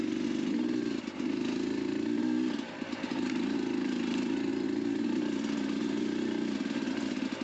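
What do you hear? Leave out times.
Sherco 300 SE Factory two-stroke enduro engine under way, held mostly on the throttle, with the throttle rolled off and back on several times.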